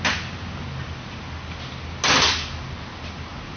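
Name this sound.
impact wrench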